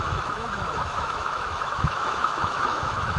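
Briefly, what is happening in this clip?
Shallow river riffle running, a steady rushing hiss of water over stones, with uneven low rumbles of wind on the microphone.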